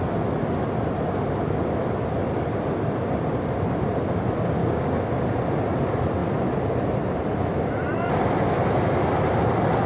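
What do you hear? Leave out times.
Whitewater rapids rushing in a loud, steady, even wash of churning water.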